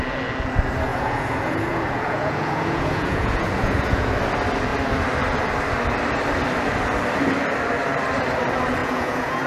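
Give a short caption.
Small Bambino-class racing kart engines running around the track as a pack, their pitch rising and falling as they accelerate and brake, over a steady wash of background noise.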